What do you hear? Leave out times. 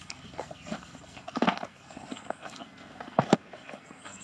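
A horse chewing a carrot right at the microphone: many small crunching clicks.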